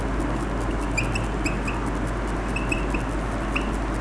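Marker squeaking on a whiteboard while a word is written: short high squeaks in two clusters, about a second in and again near the end, over a steady background hiss.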